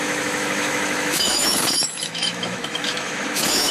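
Pneumatic jackhammer breaking concrete in two loud bursts, the first about one and a half seconds in and lasting about half a second, the second starting about three and a half seconds in. Between and before the bursts, an engine runs steadily underneath.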